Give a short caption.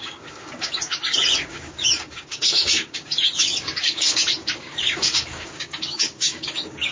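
A mixed aviary flock of canaries and finches chirping and calling continuously, with short flutters and flaps of wings scattered throughout.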